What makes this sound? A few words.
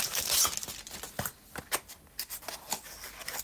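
plastic packaging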